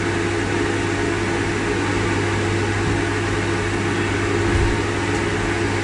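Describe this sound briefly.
Electric fan running with a steady mains hum, with a few brief knocks over it.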